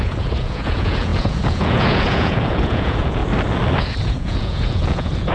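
Wind buffeting an action camera's microphone, with water rushing and spraying under a windsurf board sailing over chop. The noise swells about two seconds in and again from about four seconds.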